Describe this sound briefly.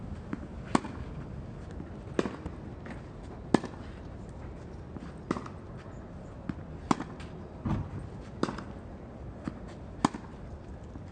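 Tennis ball struck by rackets in a steady rally.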